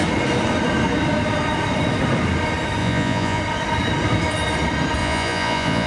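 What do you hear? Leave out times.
Container freight train wagons rolling past at steady speed: a loud, continuous rumble and rattle of wheels on rail, with steady high ringing tones over it.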